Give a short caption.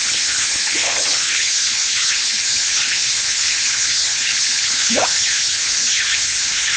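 Steady high-pitched hiss of outdoor ambience, with a few faint clicks.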